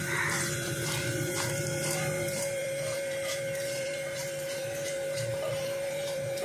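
A steady electrical hum, with faint scattered clicks and scrapes of a silicone spatula against a non-stick pan as thick toffee is scraped out into a paper-lined bowl, and a brief louder rustle just before the end.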